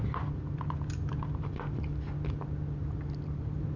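Eating sounds: a spoon clicking and scraping against a plastic rice bowl of chirashi don as rice and sashimi are scooped, with quiet chewing. The sharpest clicks fall in the first two seconds, the loudest near the start, and fainter taps follow.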